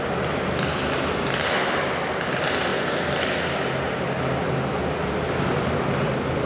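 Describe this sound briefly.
Modified twin-cylinder garden pulling tractor engine idling steadily, with scattered knocks and clatter over it.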